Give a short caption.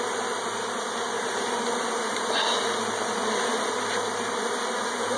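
Honeybees buzzing steadily around an opened hive as combs are lifted out.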